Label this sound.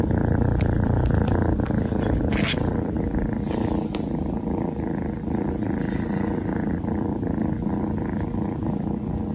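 cat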